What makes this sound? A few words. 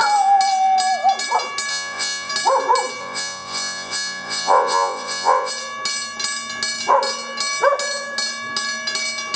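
crossing bell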